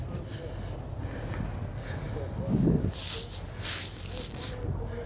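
Two-stroke snocross race sled idling with a low steady rumble. From about two seconds in come several short bursts of hiss.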